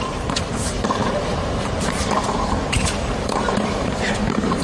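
Tennis rally on a hard court: sharp racquet strikes and ball bounces, roughly one to two a second, over a steady background hush.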